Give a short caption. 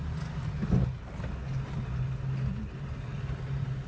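Off-road vehicle's engine running steadily in a low drone, heard from inside the cabin while driving up a rough, stony track, with small rattles and knocks from the vehicle over the stones.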